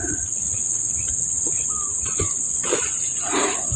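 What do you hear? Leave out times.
A steady, high-pitched drone of insects, with a few faint ticks beneath it.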